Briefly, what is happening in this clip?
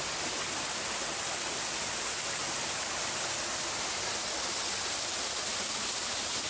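Rainforest waterfall cascading down steep rocks.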